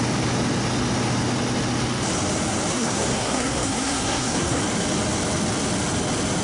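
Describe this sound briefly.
Steady jet aircraft turbine noise of an airport ramp: a loud, even rushing whine with faint steady tones.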